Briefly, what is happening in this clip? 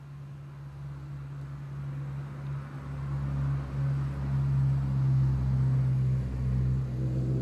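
Steady motor hum and rumble of a large-scale model Shay locomotive running along a garden railway, pushing a car.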